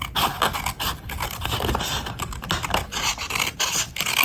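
Small scissors snipping along the edge of a wood-grain printed paper floor piece: a faint run of crisp snips and crackles, with one sharper snip near the end.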